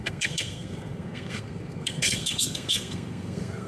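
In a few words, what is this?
monkey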